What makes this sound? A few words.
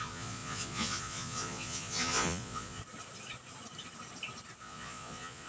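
insects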